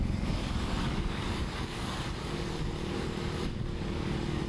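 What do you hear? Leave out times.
Motorbike engine idling steadily.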